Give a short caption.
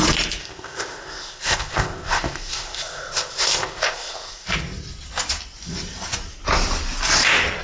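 Irregular scuffs, clicks and rustles of a person clambering over the clay and rock of a cave floor, with a few short breaths.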